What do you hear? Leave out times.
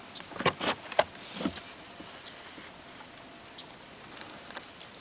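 Handling noise.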